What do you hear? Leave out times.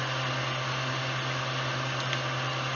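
A steady low electrical hum from a running kitchen appliance, with scattered faint crinkles and ticks of the plastic wrap on a ground beef package being handled.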